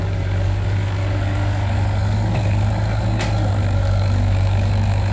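Hitachi Zaxis 70 mini excavator's diesel engine running steadily with a low hum, with one sharp click a little under three and a half seconds in.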